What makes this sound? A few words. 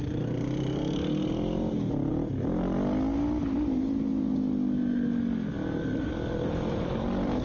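motorcycle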